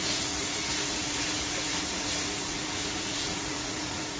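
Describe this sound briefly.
Shredded cabbage and carrot sizzling in a hot stainless steel pan, stirred and scraped with a wooden spatula, under a steady hiss and a constant hum.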